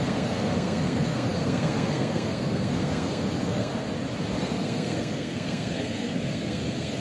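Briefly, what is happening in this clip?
Ocean surf: a steady rush of waves breaking and washing in over a rocky shoreline.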